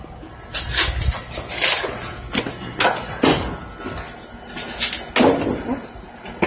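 Plastic wrapping crinkling and rustling as a package wrapped in layers of plastic and tape is handled, in short sharp rustles roughly once a second.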